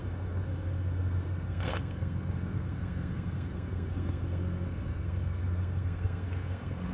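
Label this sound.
engine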